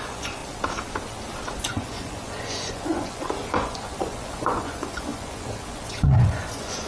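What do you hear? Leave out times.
Close-miked chewing and wet mouth sounds of a person eating rice and grilled smoked pork by hand, with scattered short clicks and smacks.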